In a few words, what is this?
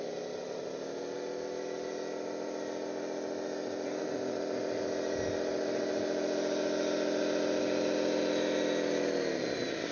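RC bulldozer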